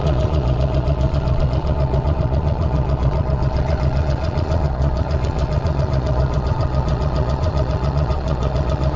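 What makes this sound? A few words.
boat motor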